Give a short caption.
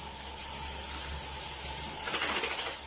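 Lathered dog being scrubbed with a bath puff.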